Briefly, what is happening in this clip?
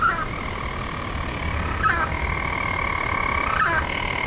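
Storm petrel's churring burrow call.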